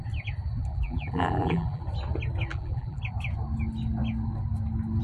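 Baby chicks peeping: many short, high, falling chirps, several a second, with a brief scratchy noise about a second in.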